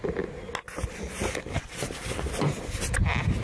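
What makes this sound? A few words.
water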